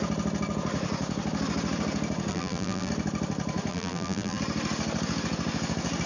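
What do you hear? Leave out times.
Engine of a pulley-swapped Craftsman LT1000 riding mower running steadily and loud as the mower crawls over rocks, easing off a little past the midpoint.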